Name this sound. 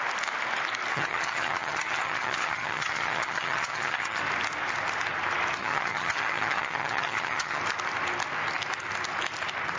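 applause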